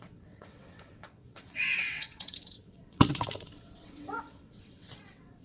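A crow caws once about two seconds in, and a single sharp knock comes about a second later, the loudest sound. Faint small chirps follow.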